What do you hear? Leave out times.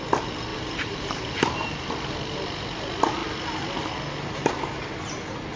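Tennis balls struck by rackets in a baseline rally.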